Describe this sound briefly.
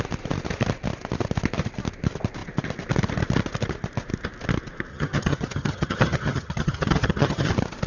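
Funke Blumenfontäne ground fountain firework spraying sparks, with dense rapid crackling throughout.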